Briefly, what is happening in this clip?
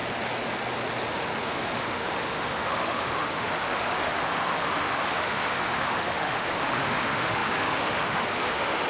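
Polini Thor 250 single-cylinder two-stroke engine driving the pusher propeller of a homemade mono trike, with heavy wind rush on the microphone.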